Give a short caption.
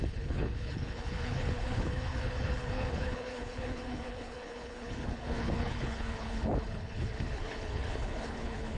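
Wind rumbling on the microphone of a camera riding along on a bicycle, with tyre noise from the paved path and scattered clicks and rattles from the bike, over a faint steady hum.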